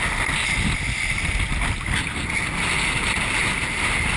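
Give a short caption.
Wind buffeting the microphone of an action camera on a planing windsurf board, over rushing water and the hull slapping through the chop, with scattered sharp splashes.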